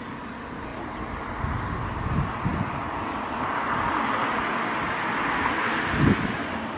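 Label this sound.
redstart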